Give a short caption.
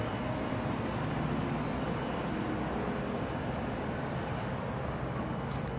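Steady low mechanical hum and rumble with an even background noise.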